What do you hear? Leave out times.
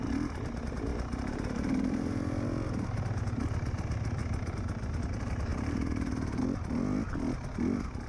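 Enduro motorcycle engine being ridden, the revs rising and falling as the throttle is repeatedly opened and closed, with short drops in between.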